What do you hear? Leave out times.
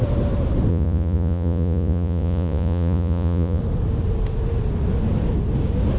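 Car driving through city streets: steady engine and road rumble with wind noise.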